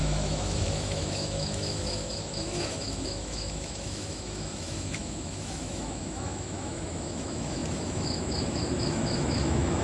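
Cricket chirping: a run of short, evenly spaced high chirps, about four a second, then a shorter run near the end.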